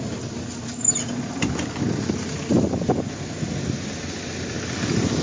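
MAZ-107 city bus's diesel engine idling at a stop, heard from just outside the bus as a steady low rumble with a few swells.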